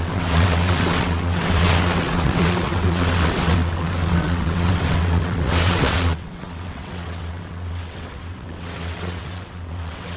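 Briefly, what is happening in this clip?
Boat engine running with a steady low hum, under the rush of wind on the microphone and water along the hull.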